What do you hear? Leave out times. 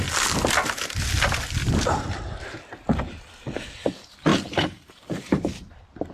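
Plastic stretch wrap crinkling and cardboard rustling as plastic-wrapped steel sawmill parts are pulled about in a cardboard shipping crate.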